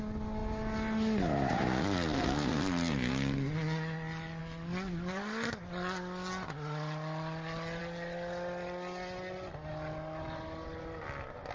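Rally car engine held at high revs, then several quick downshifts with crackling pops as it brakes, starting about one and a half seconds in. It then pulls away through the bend, with short throttle blips and further gear changes.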